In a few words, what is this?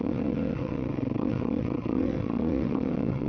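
dirt bike engine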